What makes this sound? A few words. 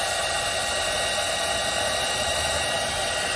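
heat gun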